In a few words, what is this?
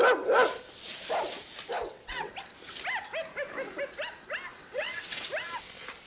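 dog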